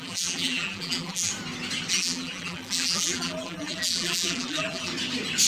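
Indian ringneck parrot giving a string of short, raspy squawks, about one every half second to a second.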